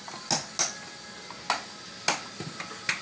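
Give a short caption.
About a dozen sharp clicks or snaps, irregularly spaced and sometimes in quick pairs, over quiet room tone.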